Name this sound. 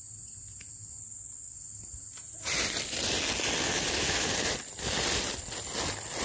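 plastic bag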